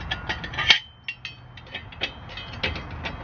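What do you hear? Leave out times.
Hand wrench clicking and clinking against the front brake caliper bolts as they are loosened: a run of short, irregular metallic clicks.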